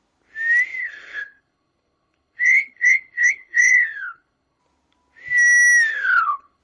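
A person whistling close to the microphone, with breath audible under each note. First one short whistle, then four quick chirp-like whistles, the last sliding down, then a long whistle that glides down in pitch.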